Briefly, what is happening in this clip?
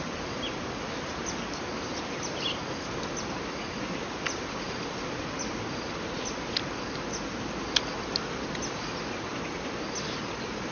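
Steady outdoor ambience of insects buzzing, with short high chirps scattered throughout and a few faint sharp clicks.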